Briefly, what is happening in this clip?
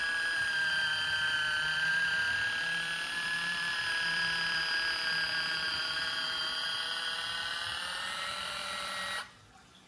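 Kitchen Mama Orbit One electric can opener's motor whining steadily as it travels around the rim cutting open a small can, its pitch wavering slowly up and down.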